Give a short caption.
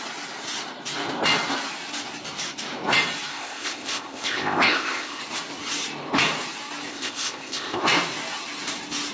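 Heavy forging machinery.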